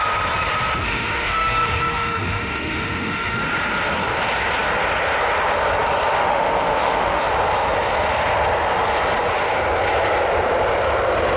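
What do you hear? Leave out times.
Airbus A330 twin-jet engines running at high power as the airliner rolls down the runway.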